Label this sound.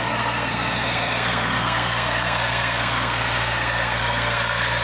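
gyrocopter engine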